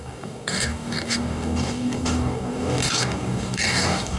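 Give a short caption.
Metal spoon and fork clinking and scraping on a plastic plate while food is scooped up, with chewing in between: scattered short clicks and taps throughout.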